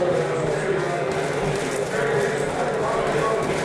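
Gloved punches landing on a small chain-hung heavy bag fitted with a frame of bars, in an uneven series of knocks, with voices in the background.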